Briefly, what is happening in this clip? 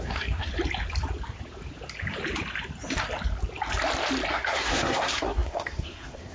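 Shallow river water sloshing and splashing around a wading angler's legs as he plays a hooked fish, in two soft surges.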